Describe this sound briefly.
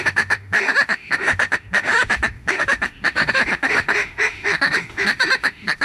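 Hunters blowing mallard duck calls to work circling ducks.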